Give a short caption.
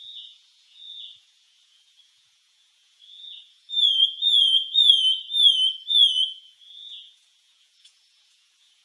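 Sultan tit singing.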